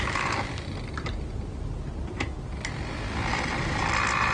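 Small low-start-current solar motor spinning a little propeller under direct sunlight. It gives a faint whirring buzz that drops away after about half a second and comes back louder from about three and a half seconds in as the panel is tilted to the sun. A few light clicks from handling the plastic frame fall in the quieter stretch.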